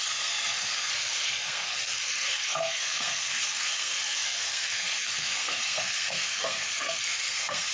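Strips of ribeye steak sizzling steadily in hot oil in a frying pan. From about two and a half seconds in, a wooden spatula scrapes and tosses the meat around the pan.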